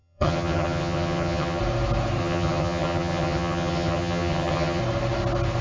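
A steady mechanical running sound with a constant low hum and a few unchanging tones, like an engine idling or a workshop machine running. It starts abruptly about half a second in and cuts off sharply near the end.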